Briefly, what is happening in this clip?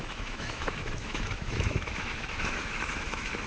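Mountain bike tyres rolling and crunching over a gravel path, with wind buffeting the microphone.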